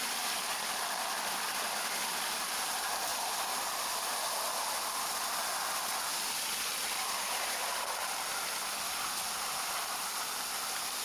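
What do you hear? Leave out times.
Live-steam ride-on scale locomotive running along the track: a steady hiss of steam with mechanical rattle from the running gear and wheels.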